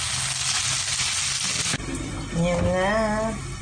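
Onions and garlic sizzling as they fry in oil in a pan. The sizzle cuts off suddenly about two seconds in, and a click and a short wavering tone follow.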